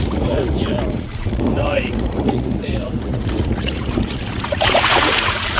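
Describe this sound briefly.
Wind rumbling on the microphone, a steady low noise, with faint, indistinct voices in the background.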